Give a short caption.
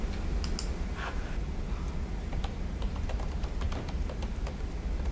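Typing on a Logitech computer keyboard with low round keys: irregular soft key clicks over a faint steady low hum.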